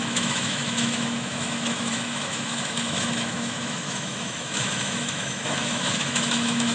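Hyundai excavator's diesel engine running steadily at idle, a constant hum with the general machine noise of the site under it.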